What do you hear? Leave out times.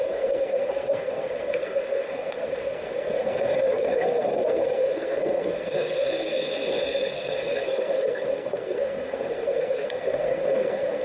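Scuba diver breathing through a regulator, heard underwater.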